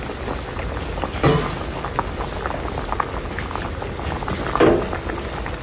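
Fish-sauce broth boiling in an aluminium pot of fish pieces, bubbling with a steady crackle of small pops and two louder pops, one about one and a half seconds in and one near five seconds.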